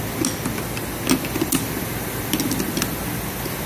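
A wrench clicking against a nut on a Bridgeport cradle assembly's gear shaft as it is fitted and turned to run the locking nut down: a handful of sharp, irregularly spaced metallic clicks, the loudest about halfway through.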